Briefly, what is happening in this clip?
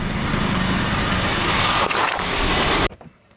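A car tyre rolling slowly over things laid on asphalt and crushing them, wax crayons among them, with a steady engine and tyre rumble and a few sharp cracks and snaps as they break.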